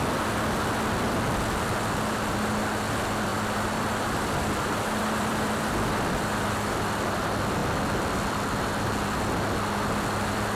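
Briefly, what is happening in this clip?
Multiplex FunCub's electric motor and propeller running in flight, heard from a camera on the plane: a steady propeller drone with a thin high whine, under loud rushing wind.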